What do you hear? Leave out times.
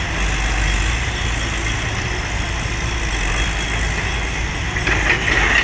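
Caterpillar crawler excavator's diesel engine running steadily as the machine tracks over a sand pile.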